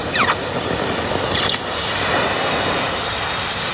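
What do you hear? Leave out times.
Oxy-fuel cutting torch with a circle-cutting attachment hissing steadily as its flame burns through thick steel plate.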